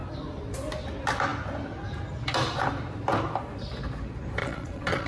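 Plastic bulb sockets and wiring of a car tail light being handled and fitted, with about half a dozen sharp plastic clicks and rattles spread through.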